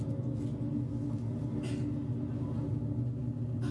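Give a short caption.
Loud, steady low droning hum with a few faint clicks and knocks over it.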